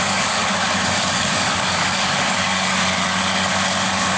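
Kubota DC70 rice combine harvester running steadily under load as it cuts and threshes standing rice: a constant diesel engine drone with dense mechanical noise from the header and threshing drum over it.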